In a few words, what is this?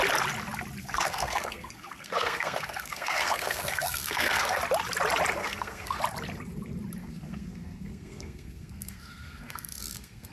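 water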